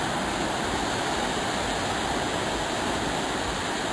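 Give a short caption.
Small waves breaking and washing up the sand at the water's edge.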